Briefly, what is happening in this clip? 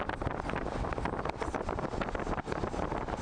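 Wind buffeting the microphone of a camera held at the open window of a moving car, a loud, steady rumble with constant crackle, over the car's running and road noise.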